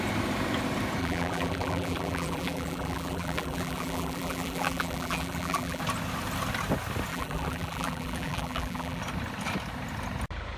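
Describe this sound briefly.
International 7288 2+2 tractor's turbocharged six-cylinder diesel running steadily under load while pulling a plow.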